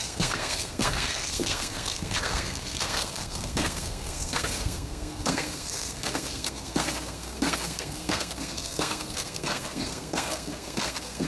Walking on the completely frozen wooden bridge over the Loing river.
Veneux-les-Sablons, France, 28 December, 06:50